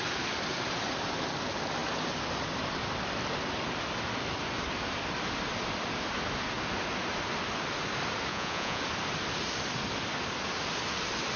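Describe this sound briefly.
Pacific Ocean surf breaking and washing up a sandy beach, a steady rush of waves with no single loud event.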